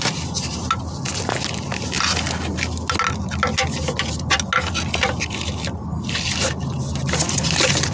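Steel pry bar scraping and clicking against the teeth of an automatic's flexplate ring gear through the starter opening, levering it round: irregular metallic clicks and short scrapes.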